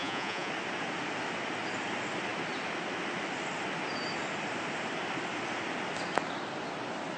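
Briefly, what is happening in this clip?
Steady rush of a shallow river running over riffles.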